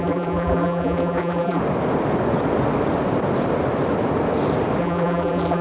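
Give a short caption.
Steady city street noise: an even rumble of distant traffic and air.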